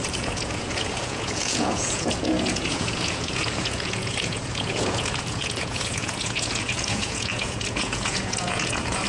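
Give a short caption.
A litter of Boston Terrier puppies lapping and smacking at a bowl of wet puppy mash: a continuous patter of small wet clicks and slurps.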